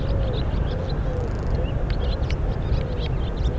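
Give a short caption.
Wind on the microphone makes a steady low rumble.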